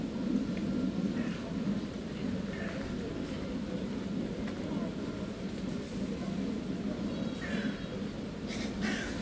Jardin du Luxembourg - St Sulpice bells from the Roseraie garden
end of the mass bells at noon, with children playing in the sandbox, crows, tennismen, and a plane in the background